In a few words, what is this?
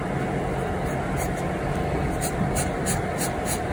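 pencil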